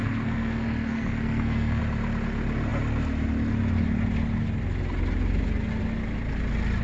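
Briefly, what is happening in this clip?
Land Rover Perentie 110's Isuzu 3.9-litre four-cylinder diesel running at low revs as it crawls up a tight rock chute.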